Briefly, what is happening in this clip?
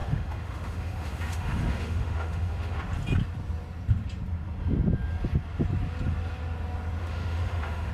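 Excavator's diesel engine running steadily, with repeated clanks and scrapes as the bucket works stone.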